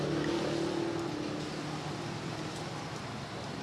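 A motor vehicle's engine passing, its hum fading away over the first couple of seconds, over steady street background noise.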